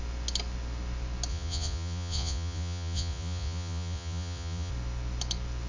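Computer mouse clicks, scattered and often in quick pairs, over a steady low electrical hum.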